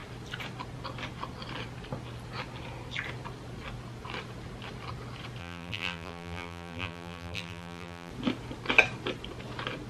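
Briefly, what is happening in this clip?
Close-up chewing and crunching of raw cucumber slices seasoned with tajin: many small, crisp crunches, irregular throughout, over a faint steady low hum.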